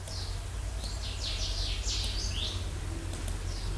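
Birds chirping in short, quickly falling high notes, most of them in a burst in the middle, over a steady low hum. A few faint clicks are heard too.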